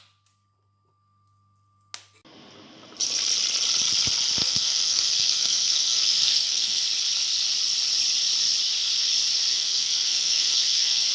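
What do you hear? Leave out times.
Whole green chilies sizzling in hot oil in a pan.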